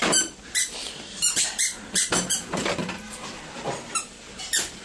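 Plastic squeaking and clicking as the air purifier's plastic casing and filter packaging are handled, in an irregular series of short squeaks.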